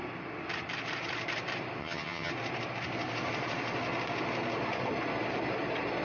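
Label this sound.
diesel railcar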